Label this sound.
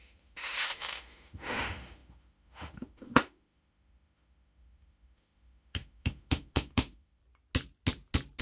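hammer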